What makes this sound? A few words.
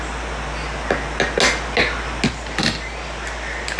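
spoon scraping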